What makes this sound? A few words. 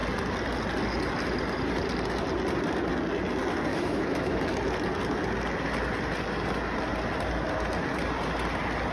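model train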